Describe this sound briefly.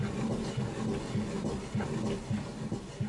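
STAX TOOLS 303 drill press table-elevation crank being turned by hand.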